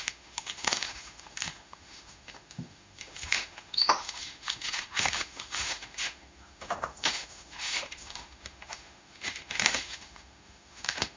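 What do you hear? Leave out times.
Paper tearing and crinkling as a baby capuchin monkey pulls at and shreds notebook pages, in irregular bursts.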